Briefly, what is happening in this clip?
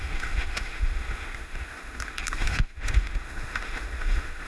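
Mountain bike descending a rough, rocky dirt trail: steady tyre and wind rumble with frequent rattles and clicks from the bike, and a few harder knocks.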